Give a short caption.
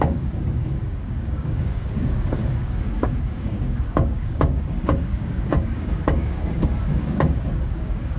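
Heavy meat cleaver chopping roast duck on a thick wooden chopping block.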